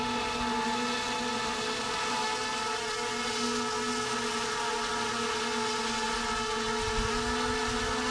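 A folding quadcopter drone's electric motors spinning with a steady whine while it is held in the hand. The drone has just crashed and lost propellers, and the motors are still running because it has not yet been turned off.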